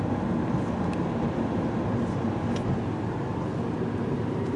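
Steady road and engine noise heard inside the cabin of a moving car.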